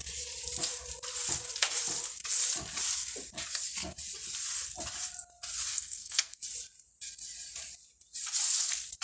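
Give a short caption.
A broom sweeping dry leaves across a tiled floor.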